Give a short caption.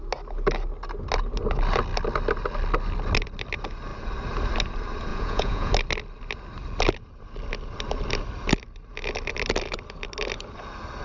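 Mountain bike rolling fast over a rough dirt trail, heard from a camera on the bike or rider: a steady rumble of knobby tyres and wind on the microphone, broken by frequent knocks and rattles as the bike hits bumps.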